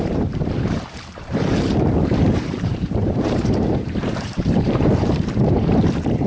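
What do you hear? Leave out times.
Heavy wind buffeting the microphone, with water splashing from people wading through shallow sea water beside an outrigger boat.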